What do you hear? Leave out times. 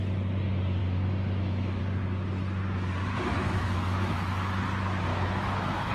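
Caterpillar excavator working a demolition rubble pile.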